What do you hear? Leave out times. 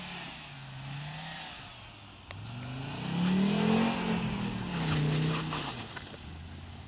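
Audi 90 quattro's five-cylinder engine revving up and down again and again as the car is drifted on snow, with the rush of tyres spinning in snow at the loudest moments.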